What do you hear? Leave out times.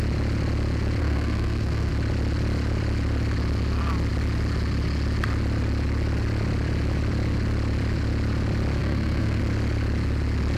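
Zlin 42 light aircraft's piston engine and propeller droning steadily in flight, loud from inside the cockpit.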